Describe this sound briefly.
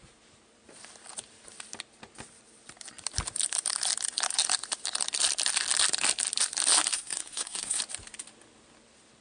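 Hockey card pack wrappers crinkling and tearing as the packs are opened by hand.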